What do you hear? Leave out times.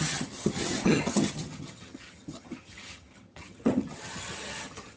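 Cardboard monitor box being opened and handled: irregular scraping, rubbing and rustling of the cardboard, with several sharp knocks.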